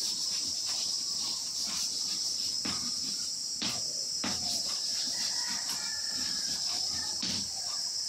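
Chalk tapping and scraping on a blackboard as a line is written: a few sharp taps, the loudest about seven seconds in. Underneath is a steady high, hissing drone like insects.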